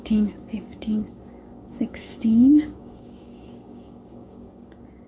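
A woman's quiet, half-whispered voice: short single words at a steady pace for about two seconds, then one louder word with a rising pitch about two seconds in, and low room sound for the rest. The pace fits counting chain stitches under her breath.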